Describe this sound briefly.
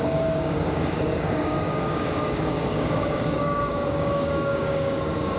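Hamburg S-Bahn class 472 electric multiple unit heard from inside the passenger car, running with a steady rumble and the whine of its traction motors.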